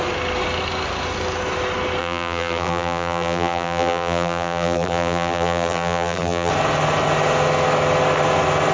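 Compact track loader's diesel engine running steadily, growing louder about two and a half seconds in as the machine comes closer carrying a concrete block. A few light clicks sound over it.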